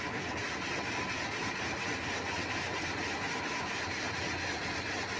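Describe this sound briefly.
Solar tubewell pump running.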